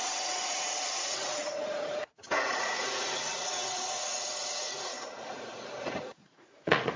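Festool plunge-cut track saw running and cutting through a board along its guide rail, steady and loud. The sound breaks off abruptly about two seconds in and resumes at once, and there is a short sharp knock near the end.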